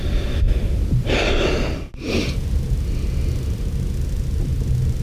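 A man sighs: one breathy exhale a little over a second in, over a steady low rumble, in disappointment at a fish that has just come off the line.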